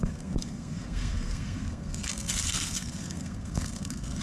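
Two dull thumps in quick succession, then crinkly rustling and crunching, with one more soft knock near the end.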